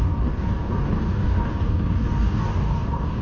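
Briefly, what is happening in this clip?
Ride audio from a camera on a moving bicycle: wind rumbling on the microphone over steady road noise, with a faint steady whine.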